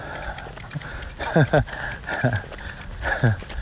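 A dog giving short whining groans that fall in pitch, about four of them in the second half, with light metallic clinking from the leash clip.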